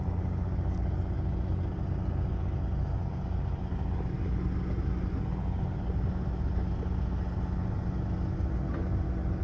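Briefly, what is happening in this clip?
Steady low engine hum: a constant drone with several held tones above it, unchanging in pitch and level.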